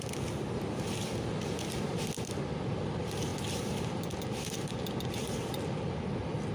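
Steady rushing of heavy surf, with close crackling and rustling of bushes and fishing line being handled.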